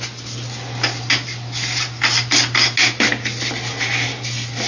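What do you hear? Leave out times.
Plastic parts of a toilet fill valve being handled and fitted together: a few separate sharp clicks.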